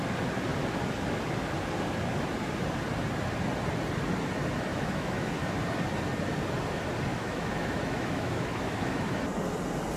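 Steady noise of a Kintetsu 2800-series electric train standing at an enclosed station platform, its onboard equipment running, with an even rumble and hiss and no distinct knocks or announcements.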